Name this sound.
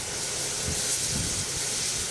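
steam locomotive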